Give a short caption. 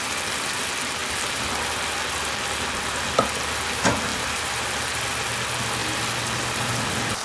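Onion steaks frying in a non-stick pan with bubbling soy-sugar sauce: a faint, steady sizzle with a few sharp pops.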